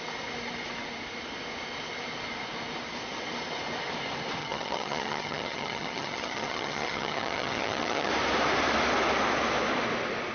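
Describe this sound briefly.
InterCity 125 (HST) passing at speed.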